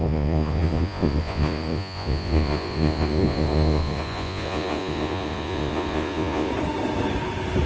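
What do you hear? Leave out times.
Tokyu 2020 series electric train pulling out of a station.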